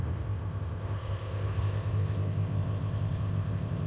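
P-pump 12-valve Cummins turbo diesel pulling at full throttle through the top end, heard at the side-exit tailpipe. Its low exhaust note climbs slowly in pitch and is loudest about halfway through, with a faint high whistle rising in pitch in the first half.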